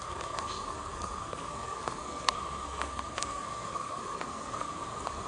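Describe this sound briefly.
Sparse raindrops ticking on leaves and undergrowth, irregular soft drips over a steady faint hiss.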